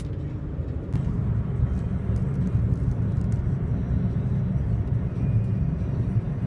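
Steady low rumble of a moving car's engine and tyres on the road, heard from inside the cabin, getting a little louder about a second in, with a single light click near the start.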